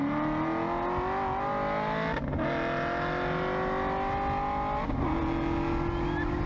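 Car engine at full throttle heard from inside the cabin, its pitch climbing steadily, with two quick gear shifts about a third and two thirds of the way through, where the pitch drops and then climbs again.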